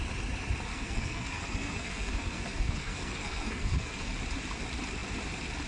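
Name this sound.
flowing water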